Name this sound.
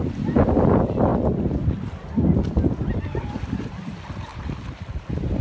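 wind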